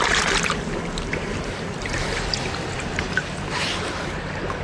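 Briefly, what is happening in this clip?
River water running, with several splashes of water being stirred by hand, typical of a caught rainbow trout being held in the current for release. A few short sharp clicks come in between.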